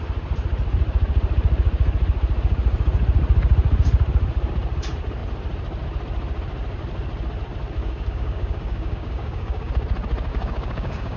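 Banvil/Envirofan Silver Line industrial ceiling fan running, its blades pushing air past the microphone in a steady low, fluttering whoosh that swells about three and a half seconds in and then eases back.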